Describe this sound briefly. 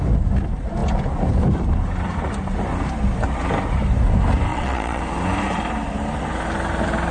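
Lada Niva driving over a rough dirt track, heard from inside the cabin: a steady low engine drone with knocks and rattles from the body and suspension over the bumps.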